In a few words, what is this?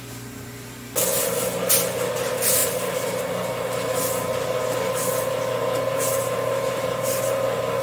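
machine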